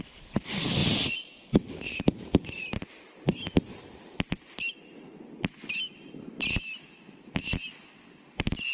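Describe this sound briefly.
Fireworks going off: a rapid, irregular run of sharp bangs mixed with short high whistles.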